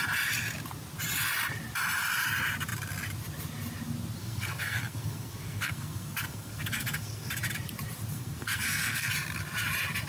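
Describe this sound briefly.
Felt-tip marker scratching across paper in short strokes with brief pauses between them, over a steady low hum.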